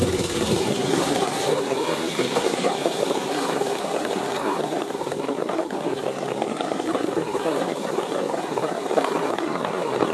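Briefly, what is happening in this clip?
Motorcycle on the move, heard from the rider's seat.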